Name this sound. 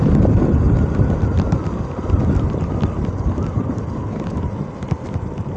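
wind noise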